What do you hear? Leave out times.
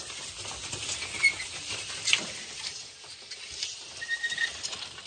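Bamboo poles being dragged along a concrete path.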